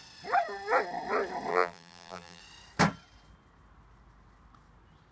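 A dog barks in a quick run of about five barks over a steady high whine from an automatic ball launcher's motor. About two and a half seconds in comes one sharp crack as the launcher fires the ball, the loudest sound here.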